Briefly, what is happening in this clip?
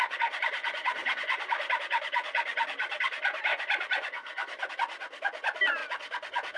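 Hacksaw cutting through a bamboo stem: fast back-and-forth rasping strokes.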